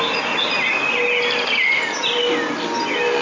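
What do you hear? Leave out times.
A cow lowing.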